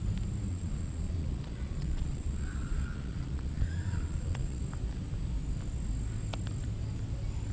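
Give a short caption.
Outdoor yard ambience: a steady low rumble.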